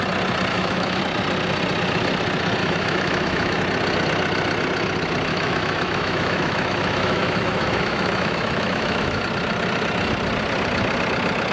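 2014 John Deere 5115M tractor's four-cylinder diesel engine idling steadily, heard close up beside the open engine bay.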